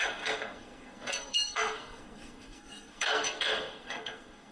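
Steel combination wrench clinking against the nut and steel leg of a plasma table's threaded leveling foot as it is turned: about ten irregular, sharp metallic clinks with a brief ring.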